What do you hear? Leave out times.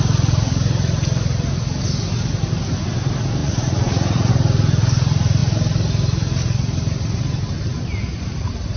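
Outdoor ambience: a steady low rumble like distant engine traffic, with faint high bird or insect chirps now and then.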